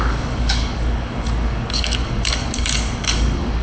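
Clutch friction discs and steel separator plates of a Yamaha DT175 clutch clinking as they are stacked onto the clutch hub: a string of light metal clicks, more of them in the second half, over a low steady hum.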